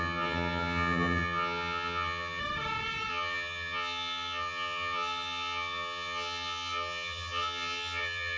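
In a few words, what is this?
siren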